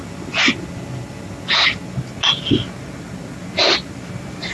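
A long-haired cat giving four faint, short, breathy coughs or huffs spread over about three seconds, which the owner takes for a possible hairball.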